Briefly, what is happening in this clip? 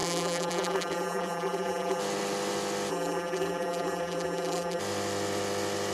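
Calcomp 565 drum plotter's stepper motors running, a steady even whirring hum at one pitch.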